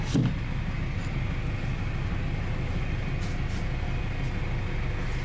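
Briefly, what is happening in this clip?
GAZelle Next minibus engine idling steadily, heard from inside the passenger cabin.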